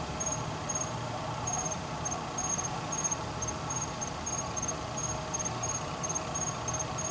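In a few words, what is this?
cricket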